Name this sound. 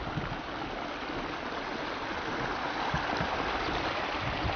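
stream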